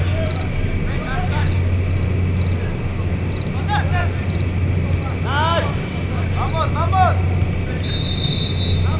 Soundscapes > Urban
An Outdoor Evening College Soccer Practice. Background ambiance. High school. College. Night practice. Sports. A couple makes out near the soccer practice. Someone spies on a player. A drug deal under the bleachers. Anything you want! You're welcome! :) Recorded on Zoom H6 and Rode Audio Technica Shotgun Mic.